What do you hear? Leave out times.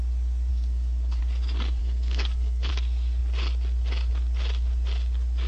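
Orion Gorae-bap whale-shaped baked crackers being crunched and chewed with the mouth close to the microphone.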